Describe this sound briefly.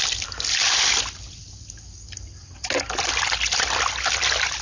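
Water splashing and sloshing in a plastic basin as hands rub and rinse raw squid, in irregular surges.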